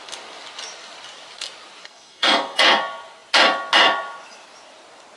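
Hammer striking a steel V-belt pulley on a hydraulic pump's shaft: four sharp, ringing metallic blows in two quick pairs, starting about halfway through.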